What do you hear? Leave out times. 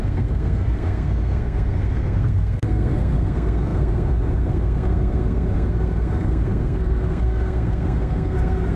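Steady road and engine rumble inside a moving passenger van's cabin at highway speed.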